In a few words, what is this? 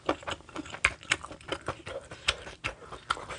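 chewing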